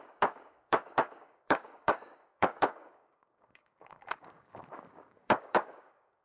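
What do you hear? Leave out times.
Handgun fired rapidly, about twenty sharp shots, mostly in quick pairs, each with a short echo.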